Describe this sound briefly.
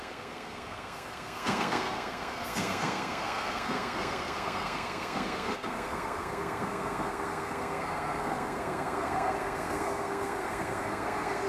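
Siemens-Duewag U2 light rail train pulling into a station platform, its wheels rumbling on the track under a steady whine, getting slowly louder as it comes alongside.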